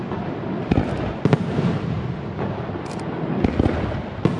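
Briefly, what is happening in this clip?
Aerial fireworks display: shells bursting overhead in repeated sharp bangs at uneven intervals, often two or three in quick succession.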